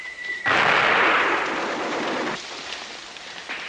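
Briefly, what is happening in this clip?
Machine-gun and rifle fire in a staged battle soundtrack, in rapid bursts throughout.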